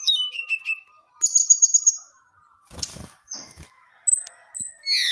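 Brown-chested jungle flycatcher singing: high chirps and falling whistles, a quick run of repeated high notes, a short flutter about two and a half seconds in, and louder falling notes near the end.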